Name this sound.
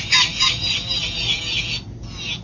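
nail file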